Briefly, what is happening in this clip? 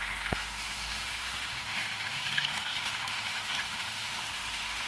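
Sliced tomatoes and onion sizzling in oil in a nonstick frying pan while being turned with wooden chopsticks: a steady crackling sizzle.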